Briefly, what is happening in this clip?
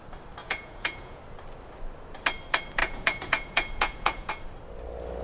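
Hand tool working the steel fittings of a chain-link gate.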